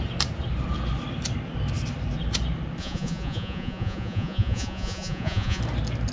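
Scattered light clicks and rustles of fingers handling a GoPro Hero13 Black camera and peeling at its white protective wrap, over a low steady background rumble.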